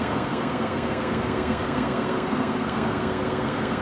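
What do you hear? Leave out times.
International WorkStar rear-loader garbage truck's diesel engine running loud and fast.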